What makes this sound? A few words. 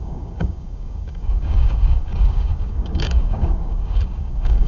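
wind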